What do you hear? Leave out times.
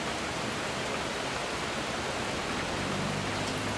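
Steady rain falling, an even hiss of drops with no pauses.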